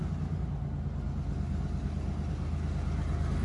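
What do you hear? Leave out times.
Diesel freight locomotive approaching and passing close by.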